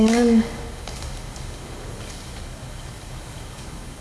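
Light footsteps clicking softly and irregularly on a tile floor.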